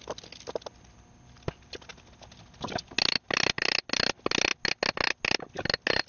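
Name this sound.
impact wrench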